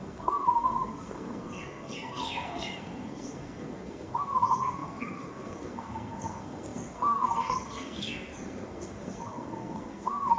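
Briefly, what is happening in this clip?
Wild birds calling in the surrounding trees.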